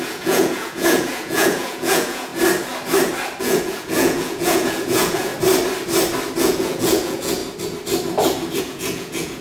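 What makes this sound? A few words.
hand saw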